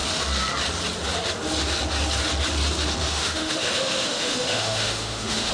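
Plastic-gloved hands squeezing and rolling wet salmon croquette mixture into a ball: a steady squishing and rubbing, with a low rumble underneath.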